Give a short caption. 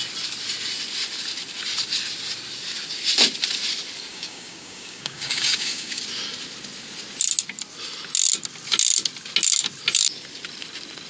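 Socket ratchet clicking in three short runs as the brake caliper support bolts are run in, with a few lone metal knocks between them.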